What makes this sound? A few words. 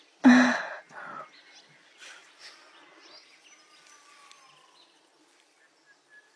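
human breath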